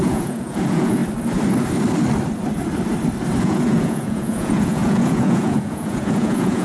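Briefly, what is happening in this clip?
Dog sled running over snow: a steady, loud rushing and scraping of the runners and the moving team, with brief dips here and there.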